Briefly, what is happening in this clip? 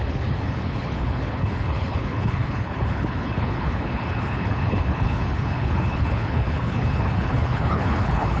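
Steady low rumble of a train crossing a steel truss railroad bridge, heard from across the river.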